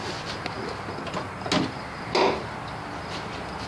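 Hand tools and metal parts clicking and knocking as something is fitted back on in a car's engine bay, with a sharper clack about two and a half seconds in.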